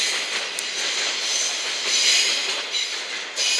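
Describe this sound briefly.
Container wagons of a freight train rolling past on curved track, wheels squealing high over a steady rumble with some clickety-clack.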